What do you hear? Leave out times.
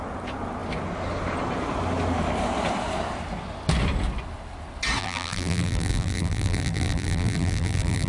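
Twin-turbo 406 small-block Chevy V8 in a 1977 Camaro, not yet tuned, being started.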